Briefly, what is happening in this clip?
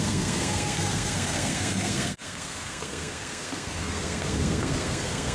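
Heavy rain pouring down with thunder rumbling several times.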